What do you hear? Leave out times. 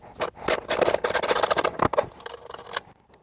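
Socket ratchet clicking in long runs of rapid clicks as a bolt is turned down to compress a nutsert into sheet metal.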